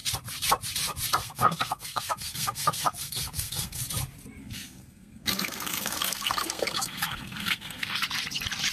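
A stone roller crushing garlic cloves on a grinding stone (shil-nora), a quick run of knocks and scrapes for about four seconds. Then, about five and a half seconds in, water pours in a steady stream into a pot.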